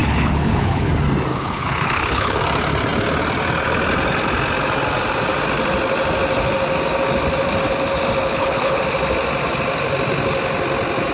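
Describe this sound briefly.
Diesel tractor engine running with a knocking clatter.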